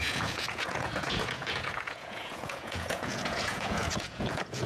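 Skateboard on hard 3D-printed wheels rolling over concrete, with repeated sharp clacks of the deck striking the ground. The heaviest clacks come a little over four seconds in.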